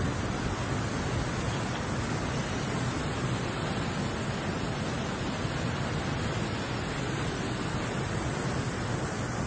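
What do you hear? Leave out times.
Steady, even rush of a tall waterfall plunging over a cliff into a pool.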